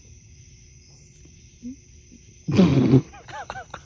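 Animal-like vocal cries: a loud, rough cry about three seconds in, then a quick run of about four short high yelps, over a steady background of crickets.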